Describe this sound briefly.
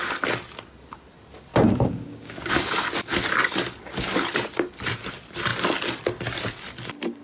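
Hands squeezing, pressing and stretching slime, giving dense, irregular crackling and popping clicks.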